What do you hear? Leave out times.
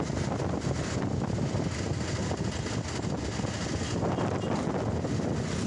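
Steady, rough rumble of wind on the phone's microphone, rising and easing in slow gusts.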